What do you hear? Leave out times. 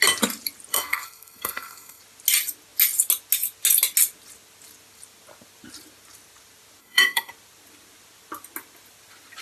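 Metal utensil stirring a thick pasta, corn, tuna and mayonnaise mix in a glass bowl.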